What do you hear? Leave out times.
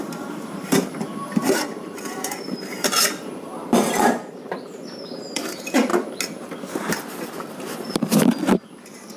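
Irregular sharp clinks and knocks of hard objects, a dozen or more at uneven intervals.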